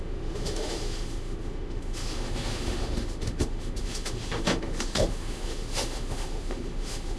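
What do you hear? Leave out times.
Corrugated cardboard case opened by hand: the flaps are folded back and the boxes inside shifted, giving scattered scrapes, rustles and knocks over a steady low hum.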